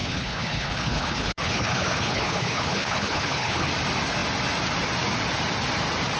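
Heavy rain falling in a steady hiss. The sound breaks off for an instant about one and a half seconds in, then the hiss carries on brighter.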